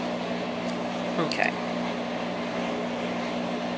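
A steady low machine hum with two constant low tones and a soft hiss over it, unchanging throughout.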